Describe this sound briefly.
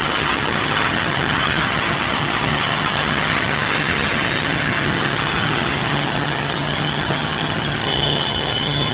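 Cars wading through a flooded street, their wheels and bodies pushing floodwater: a steady rush of splashing water mixed with traffic noise.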